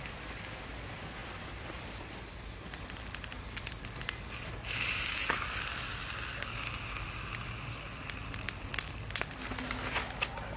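Crinkling and rustling of a fresh banana leaf being handled over a small pan on a wood fire, with the fire crackling in irregular sharp clicks. A brief louder hiss comes about four and a half seconds in.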